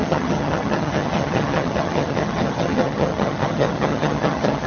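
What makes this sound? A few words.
steam locomotive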